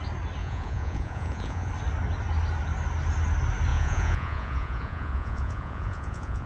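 Steady low outdoor background rumble. The background changes abruptly a little past halfway, as a faint high tone stops.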